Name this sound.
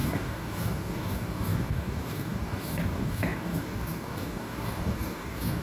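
knife scraping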